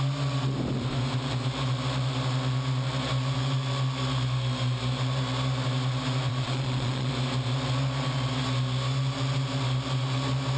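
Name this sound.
drone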